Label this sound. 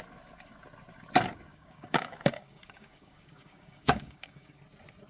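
cleaver chopping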